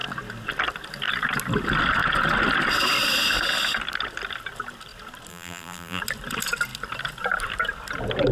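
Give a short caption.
Scuba diver breathing through a regulator underwater.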